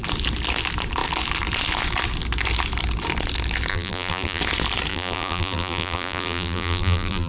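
Clear plastic wrapper on a pack of trading cards crinkling and tearing as gloved hands pull it open: a run of crackles that gets louder about four seconds in.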